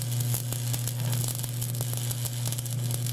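Stick-welding arc on steel tubing, crackling steadily as the electrode burns, over a steady low hum.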